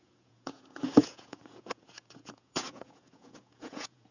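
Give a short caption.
Handling noise of a camera being set up and a person settling in front of it.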